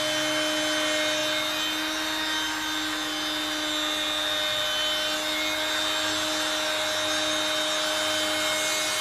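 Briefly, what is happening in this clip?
Homemade CNC router milling a gear-shaped outline into a wooden board: the spindle motor runs with a steady whine over the noise of the cut.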